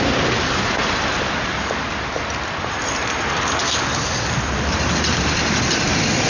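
Street traffic noise of passing cars and trucks, with a car passing close by near the end.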